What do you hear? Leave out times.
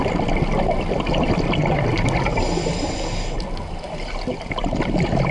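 Scuba regulator breathing underwater.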